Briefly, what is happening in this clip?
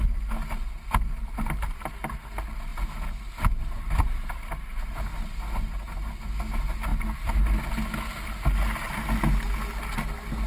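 Wind buffeting the microphone over water rushing along the hull of a D-One sailing dinghy under way, with scattered sharp knocks of the bow meeting waves.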